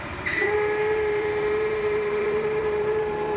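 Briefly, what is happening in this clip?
CNC mill cutting aluminium with a 10 mm three-flute long-series carbide end mill at 5000 rpm under flood coolant: a steady hiss of spindle, cut and coolant spray.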